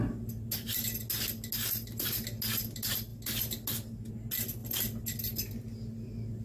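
Metal Y-peeler scraping the green skin off watermelon rind in quick, sharp strokes, about three a second, which stop about five and a half seconds in. Just before the strokes there is a dull knock as a piece of rind is set down on the plate, and a low steady hum runs underneath.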